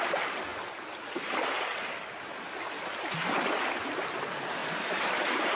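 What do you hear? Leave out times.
Sea waves washing in against rocks at the foot of a cliff. The surf swells and falls back in about four surges.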